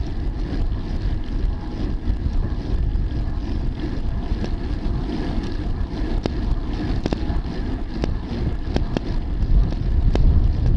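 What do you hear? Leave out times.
Wind buffeting the microphone of a bicycle-mounted camera while riding, over steady tyre and road noise.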